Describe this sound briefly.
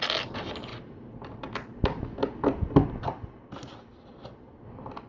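Loose plastic LEGO bricks clicking and rattling as a hand picks through a pile, with the snap of pieces pressed onto a plate.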